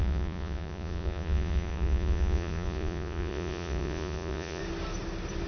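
Steady engine hum over a low, uneven rumble; the rumble eases about two seconds in while the hum carries on.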